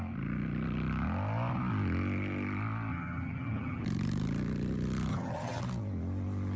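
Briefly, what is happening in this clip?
Motorcycle engine idling with a steady low rumble.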